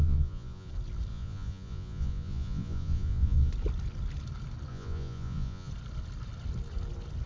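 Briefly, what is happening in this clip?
Water trickling steadily in a small drain ditch.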